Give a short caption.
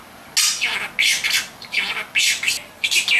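Talking budgerigar chattering and warbling in repeated high-pitched bursts with short pauses between them, its warble mixed with mimicked speech.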